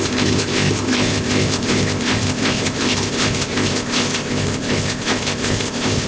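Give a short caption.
Industrial sole-stitching machine running steadily, its needle stitching in a fast, even rhythm over a steady motor hum as a leather outsole is stitched to the welt of a shoe.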